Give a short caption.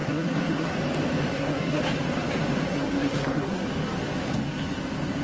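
Steady low machinery drone inside an airport jet bridge, with a few faint clicks and knocks.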